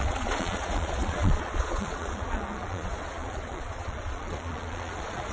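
Small waves washing steadily onto a stony beach, with wind rumbling on the microphone; one short low thump about one and a half seconds in.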